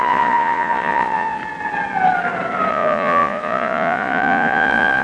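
Ambulance siren wailing, its pitch sliding slowly down and then rising again about halfway through.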